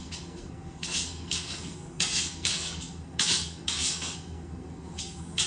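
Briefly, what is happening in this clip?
A small dog's claws tapping and scuffing irregularly on a hardwood floor as it walks, over a steady low hum of room tone.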